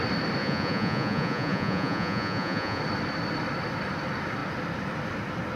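A Swiss passenger train's coaches rolling past, with a steady rumble of wheels on rails that slowly fades as the train moves away. A thin, high, steady whine fades out about two-thirds of the way through.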